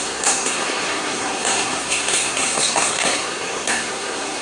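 A metal utensil stirring a thick cream-cheese and parsley mixture in a glass mixing bowl, with scattered clinks and scrapes against the glass.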